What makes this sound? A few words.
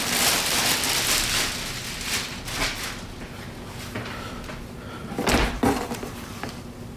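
plastic bag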